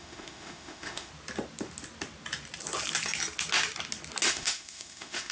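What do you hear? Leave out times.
Plastic shrink-wrap on a smartphone box being cut open and pulled off.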